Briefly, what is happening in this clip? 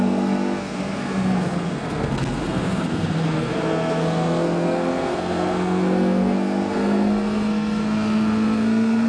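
BMW M3 E30's four-cylinder DTM race engine heard from inside the cabin at track speed.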